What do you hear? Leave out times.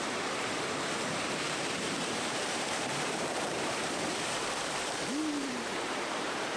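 Steady, loud rushing of water churned up by an off-road vehicle driving through a creek crossing.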